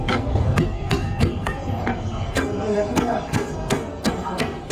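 Steel cleaver chopping through braised meat onto a thick wooden chopping block: a steady run of sharp knocks, about three a second, some fourteen in a row.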